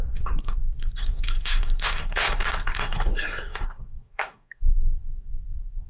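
Foil trading-card pack wrapper crinkling and tearing as it is opened by hand: a quick run of crackles for about three and a half seconds, then a single sharp tick a little over four seconds in.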